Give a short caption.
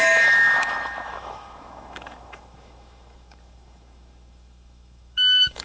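Shot-timer start beep.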